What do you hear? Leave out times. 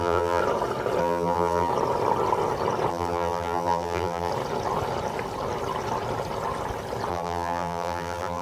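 Steady running and trickling water from an aquarium's circulation.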